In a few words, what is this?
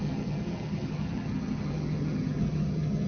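diesel train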